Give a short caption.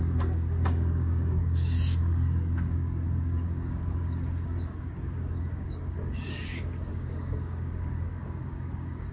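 A bumblebee buzzing close by among the cornflowers.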